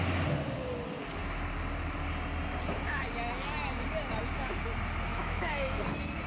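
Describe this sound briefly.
Heavy diesel engines of an excavator and a mired wheel loader running.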